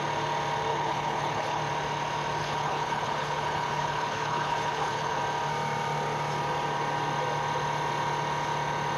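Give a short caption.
Bauer Junior II high-pressure breathing-air compressor running steadily with a constant hum, charging an emergency escape breathing device (EEBD) cylinder toward 200 bar.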